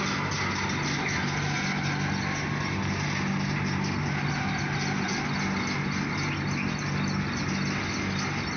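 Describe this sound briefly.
Outdoor ambience: a steady low mechanical hum.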